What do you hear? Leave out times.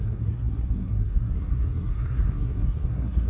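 Outdoor ambience: a low, uneven rumble with a few faint, short high chirps over it.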